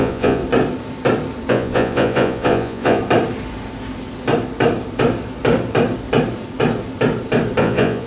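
Pen tapping and scraping on the hard surface of a display screen while words are handwritten on it: a quick run of clicks, about three a second, breaking off for about a second near the middle before going on.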